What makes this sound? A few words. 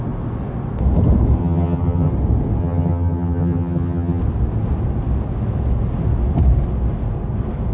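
car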